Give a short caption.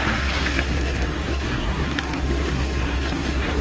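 A mountain bike riding down a rough dirt trail: a steady low rumble with scattered clicks and knocks as the bike rattles over the ground.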